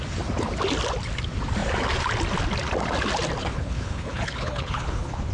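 Outdoor ambience without speech: a steady low rumble, like wind on the microphone, with scattered faint short taps and clicks.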